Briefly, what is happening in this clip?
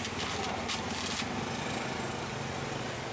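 A small engine running steadily.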